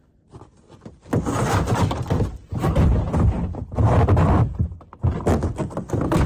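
Loud handling noise close to the microphone: thunks and rubbing with a heavy low rumble, in four long bouts that start about a second in.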